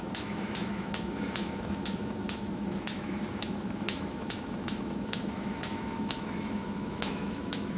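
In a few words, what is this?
tea infuser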